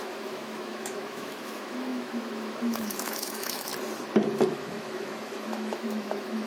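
Gram-flour batter squishing as it is stirred with a spoon in a steel bowl, with water poured in for about a second, two and a half seconds in, and one loud knock of the spoon against the bowl soon after.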